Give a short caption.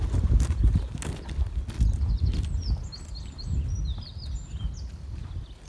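Hoofbeats of a grey horse trotting on a loose-chipping arena surface.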